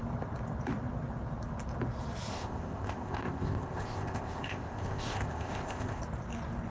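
Opossum (Virginia opossum) chewing a slice of pizza, faint chewing with a sharp click about half a second in and another near three and a half seconds in.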